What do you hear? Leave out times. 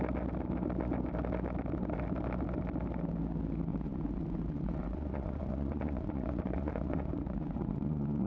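Engine of a ride-on snow vehicle running steadily under way.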